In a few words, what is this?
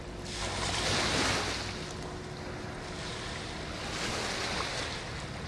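wind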